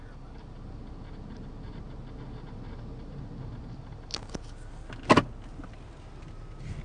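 Cabin sound of a 2014 Ford Edge with its 3.5-litre engine idling steadily. A run of quick ticks stops just after the start, a small click comes about four seconds in, and a sharp knock about five seconds in is the loudest sound.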